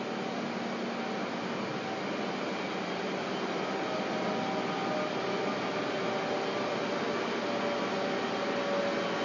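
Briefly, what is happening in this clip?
Railcar mover's engine running as it travels along the rails through the unloading building, growing steadily louder as it approaches, over the constant drone of the unloading machinery.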